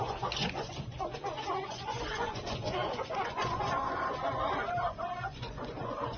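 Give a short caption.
Chicken clucking in a low, continuous chatter while pecking at feed.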